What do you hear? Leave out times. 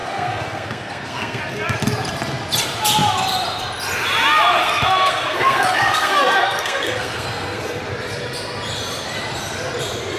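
Basketball being dribbled on a hardwood court.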